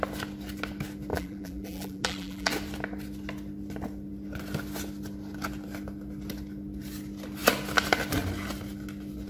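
A large sheet of paper being folded and pressed along its creases by hand: irregular rustling and crinkling, with a cluster of sharper crackles about seven and a half seconds in. A steady low hum runs underneath.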